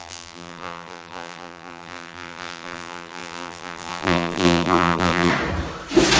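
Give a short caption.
A dog searching among cardboard boxes on a tiled floor: irregular knocks, scrapes and rustles of the boxes being bumped, stepped on and shifted, coming in clusters with quieter gaps between them.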